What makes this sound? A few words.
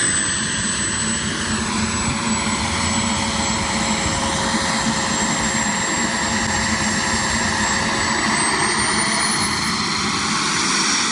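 RC jet turbine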